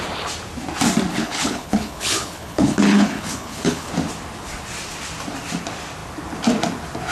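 Scattered knocks and rustles of people moving about and of a phone camera being handled in a small room. The loudest is a short thump about two and a half seconds in.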